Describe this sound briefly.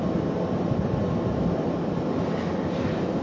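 Steady roar of a glassblowing hot shop's gas-fired furnaces and exhaust ventilation, with a few faint clicks scattered through it.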